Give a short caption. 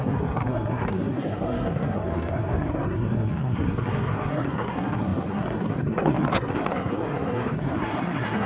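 Wind rushing over the microphone of a moving motorcycle, with the motorcycle's engine running underneath.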